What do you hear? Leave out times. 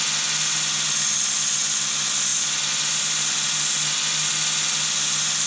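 Homemade four-wheel ball-bearing belt sander, driven by an 18 V cordless-drill motor fed only 12 V from a bench power supply, running steadily with a high whine.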